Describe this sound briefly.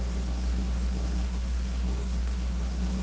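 Steady, faint electrical mains hum with a light hiss, unchanging throughout; no singing or speech comes through.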